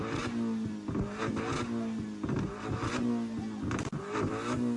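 Vauxhall Corsa VXR's turbocharged 1.6-litre four-cylinder, heard at the exhaust, blipped from idle about four times in quick succession. Each rev rises and falls with sharp pops and crackles on the overrun, typical of a pop-and-bang tune and a loud aftermarket exhaust.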